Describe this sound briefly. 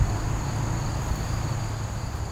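Crickets chirring steadily as two thin high tones.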